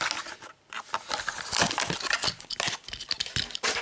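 Clear plastic blister of a Matchbox carded package being cracked open and crinkled by hand to free the die-cast car: a rapid, irregular run of crackles and snaps.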